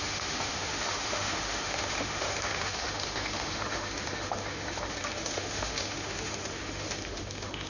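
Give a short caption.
Water poured in a steady stream from a glass electric kettle into a frying pan of meat and tomato sauce.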